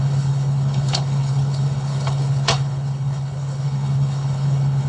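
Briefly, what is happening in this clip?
Light clicks and taps of things being handled on a kitchen counter during vegetable prep.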